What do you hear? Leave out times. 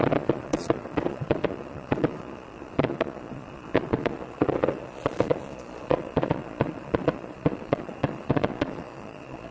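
Fireworks display.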